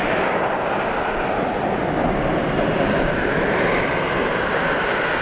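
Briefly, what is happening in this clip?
F-35B jet's engine and lift fan running at high power as it hovers in short take-off and vertical landing mode: a loud, steady jet roar with a slowly wavering tone.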